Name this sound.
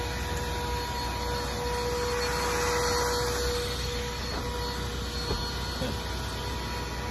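vacuum cleaner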